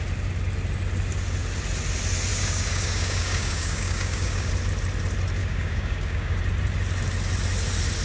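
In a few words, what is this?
machinery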